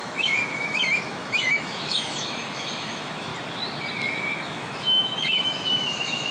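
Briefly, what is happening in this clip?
Songbirds chirping and whistling in short, scattered calls over a faint steady hiss.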